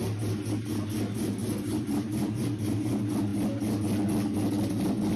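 Engine of a cammed pickup truck idling steadily, loud and close.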